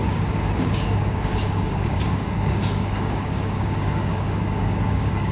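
Steady low machine hum from a retro hamburger vending machine heating a burger, with a few faint ticks a second or two in.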